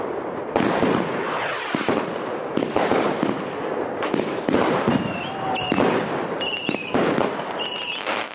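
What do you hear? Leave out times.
Fireworks display: aerial fireworks bursting in rapid, continuous succession, a dense run of bangs and crackle with no pause.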